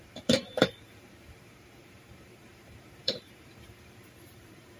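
Sharp clicks and knocks of hard parts being handled, three in quick succession in the first second and a single one about three seconds in.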